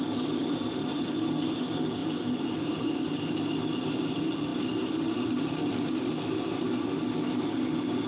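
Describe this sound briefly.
Tormek T-4 wet sharpening machine running steadily, its water-cooled grindstone grinding a knife's bevel held in a jig, with the motor's hum and the wet hiss of steel on stone.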